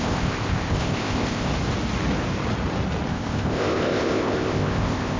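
Dense barrage of fireworks exploding, the bangs coming so fast they run together into one continuous rumbling, crackling noise.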